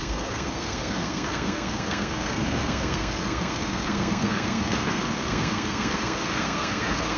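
Kärcher CBC rollover car wash at its brush stage: spinning foam brushes working over a car under a water spray, a steady rushing hiss.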